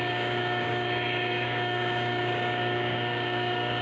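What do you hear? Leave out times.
Hydraulic power unit's electric motor and pump running steadily with a constant hum.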